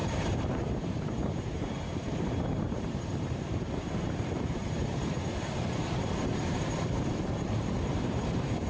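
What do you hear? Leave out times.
ATR 72 turboprop airliner's engine noise.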